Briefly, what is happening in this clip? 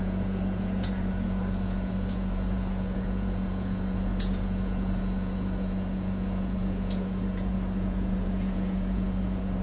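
A steady low mechanical hum with one strong droning tone, and a few faint scattered clicks.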